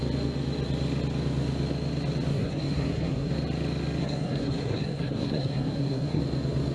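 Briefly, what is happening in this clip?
Snapper 2650 rear-engine riding mower running while mowing, driven by an 11 hp Briggs & Stratton I/C L-head single-cylinder engine at a steady working speed, with a thin steady whine on top.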